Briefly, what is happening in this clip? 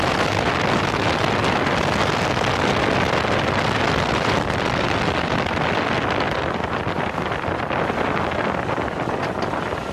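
Wind rushing over the handlebar-mounted camera's microphone as a Suzuki GSX-R600 inline-four sport bike is ridden at road speed, its engine running under the wind.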